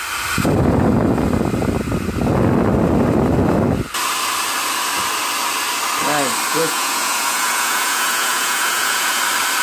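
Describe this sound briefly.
Nova NHP 8100 1200-watt hair dryer, its casing opened, running on mains power: a steady rushing blow of air over a faint steady hum from its small DC motor and fan.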